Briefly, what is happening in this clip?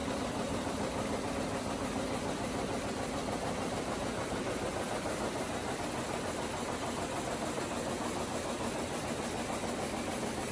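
Vamatex P1001 rapier loom with its dobby running steadily at speed, a loud, fast, even rhythm of machine beats.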